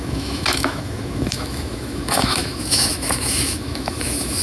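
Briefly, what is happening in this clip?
Handling noise: scattered light clicks, taps and scrapes as small plastic toy figures on a tabletop and the recording phone are moved about, over a steady low hum.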